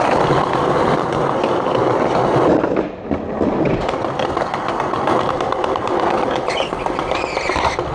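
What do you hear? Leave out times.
Skateboard wheels rolling over asphalt and concrete sidewalk, a steady rumble with frequent clacks as the wheels cross cracks and seams.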